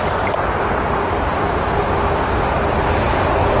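Union Pacific freight train's diesel locomotives approaching, a steady low rumble with a faint hum that grows slightly louder near the end. About half a second in, a short click as the scanner radio's transmission cuts off.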